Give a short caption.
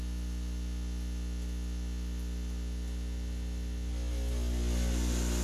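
Two 15-inch Machete MS15D2 subwoofers in a Fiat Panda's boot playing a bass test tone at full power for a sound-pressure-level measurement, heard from outside the car: a steady, very loud deep hum with a buzzy edge.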